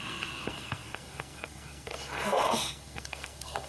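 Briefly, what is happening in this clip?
Eight-day-old newborn baby hiccuping.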